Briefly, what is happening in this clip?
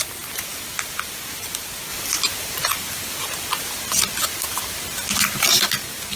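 A sheet of origami paper being folded and creased by hand on a tabletop: faint, irregular crinkles, taps and rubbing, bunched into a few busier stretches.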